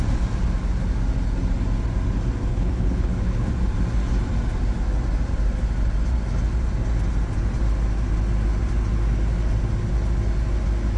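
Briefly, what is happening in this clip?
1969 Chevrolet C50 fire truck's engine running steadily while the truck is driven along a dirt road, heard from inside the cab together with road noise.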